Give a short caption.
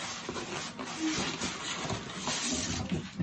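Packaging being handled and unwrapped: a continuous crinkling rustle with a few sharp taps.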